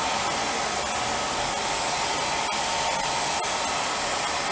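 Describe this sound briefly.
Handheld blow dryer blowing steadily together with the airflow of a spray-tan gun, drying the tanning solution on the skin as it is sprayed.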